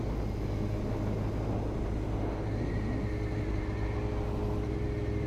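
Suzuki sportbike riding at a steady cruise: a continuous engine note under heavy wind rush on the on-bike microphone.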